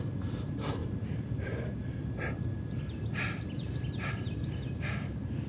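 A man breathing hard after exertion, with deep, rhythmic breaths about once a second as he recovers between sets of push-ups.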